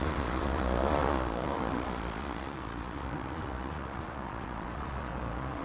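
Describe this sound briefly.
Motor vehicle traffic noise.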